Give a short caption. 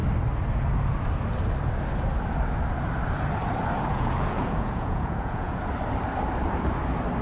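Street traffic noise.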